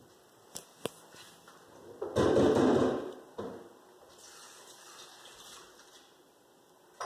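Rustling and knocking close to the microphone while a cat plays with a feather toy held by hand. There are two sharp clicks about half a second in, a loud burst of rustling around two and a half seconds in, softer rustling after it, and two short rustles near the end.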